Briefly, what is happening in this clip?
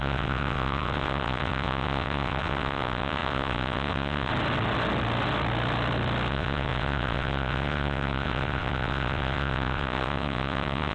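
Motorcycle engine running while riding, under a loud steady rush of wind on the microphone.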